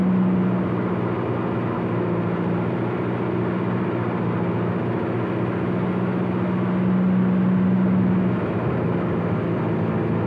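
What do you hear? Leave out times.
Kubota tractor's diesel engine running steadily under load as the tractor drives through a wet, muddy field, a constant drone with small changes in pitch.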